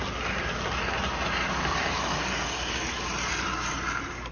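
Postwar Lionel 2032 Erie Alco powered unit running on toy train track: a steady whir of its electric motor and wheels on the rails, running smoothly after being freshly oiled. Near the end the sound drops away with a click.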